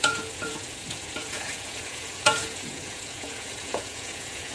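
Wooden spatula stirring yardlong beans and pork frying in a stainless steel wok, over a faint sizzle. A few sharp knocks of the spatula against the pan, some leaving a brief metallic ring, with the loudest about two seconds in.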